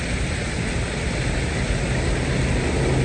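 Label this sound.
boat engine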